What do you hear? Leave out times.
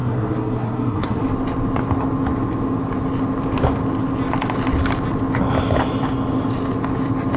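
Scattered light clicks and taps of small objects being handled, over a steady hum.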